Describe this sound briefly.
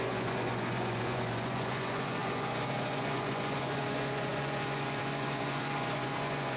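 Airboat engine and propeller running loud and steady while under way across marsh grass.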